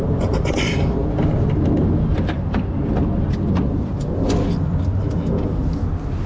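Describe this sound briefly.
Steady low rumble of a car running nearby.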